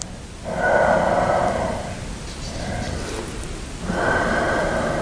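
A man breathing slowly and audibly while holding a deep yoga stretch. One long breath comes about a second in and another at about four seconds, with a softer one between them.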